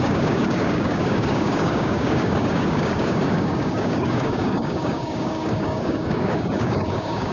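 Steady rush of wind and wheel-on-rail noise from an LHB passenger coach running at speed, with wind buffeting the microphone at an open door or window.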